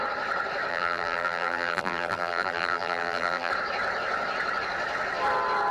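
G scale model train rolling along the track, a steady running noise of wheels on rail recorded from on board. A whine fades out just after the start and returns near the end, with one sharp click about two seconds in.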